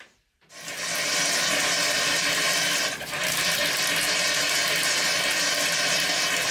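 Bathtub spout turned on, starting about half a second in: water gushes and spatters into the tub in a loud, steady rush, with a brief dip about three seconds in.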